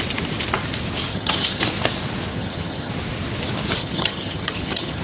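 Sheet of paper rustling and crackling in the hands as it is folded in half and creased: scattered soft crackles, sparser for a second or so in the middle and busier toward the end.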